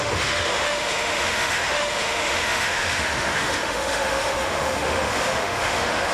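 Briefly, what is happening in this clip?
Airbus Beluga XL's twin Rolls-Royce Trent 700 turbofans running loud and steady as the aircraft rolls out along the runway after landing, a continuous jet rush with a whining tone over it.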